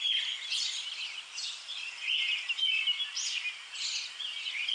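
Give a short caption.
Birds chirping.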